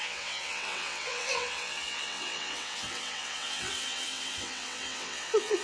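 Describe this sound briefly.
Battery-powered toy monster truck's electric motor whirring steadily as it tows a baby across a hardwood floor by a string.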